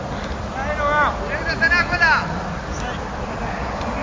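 Distant voices of cricketers shouting on the field, two short bursts of calls about a second in and again midway, over a steady low outdoor background.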